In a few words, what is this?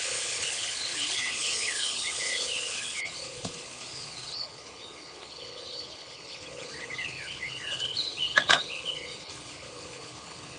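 birds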